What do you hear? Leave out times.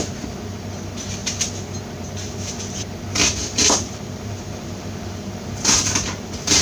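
Chef's knife cutting an onion on a plastic cutting board: irregular knocks of the blade meeting the board.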